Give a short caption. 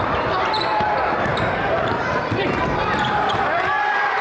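Basketball game sounds: a ball bouncing on the court amid many overlapping, indistinct voices of players and spectators.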